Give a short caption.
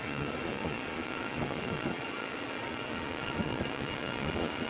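Jet airliner's engines spooling up for the takeoff roll.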